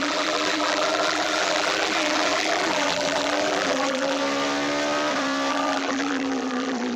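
Race car engine running hard with a high, steady note that slowly falls in pitch as the car pulls away. The sound cuts off suddenly near the end.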